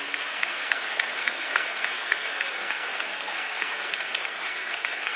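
Large hall audience applauding steadily: a dense, even clatter of many hands clapping.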